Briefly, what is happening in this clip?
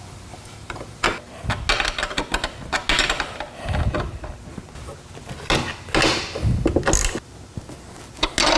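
Small metal hardware clicking and clinking as carriage bolts, washers and nuts are fitted through rubber mud flaps onto an aluminum hitch-mount frame and snugged by hand. Irregular short clicks and knocks, some in quick runs.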